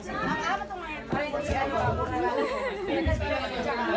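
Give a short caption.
Several people talking over one another in a busy group: overlapping chatter with no single voice standing out.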